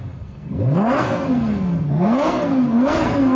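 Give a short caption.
Lamborghini Huracán V10 revved in about six quick blips, the pitch rising and dropping each time.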